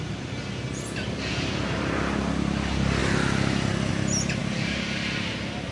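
A motor vehicle passing, its low rumble swelling to a peak a little past halfway and then fading. Two brief high chirps come about a second in and again near the end.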